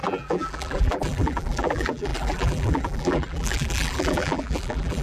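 Long wooden ammunition crate being opened and rockets inside it being handled: irregular knocks and clatter of wood and metal. A rough low rumble, like wind on the microphone, runs underneath.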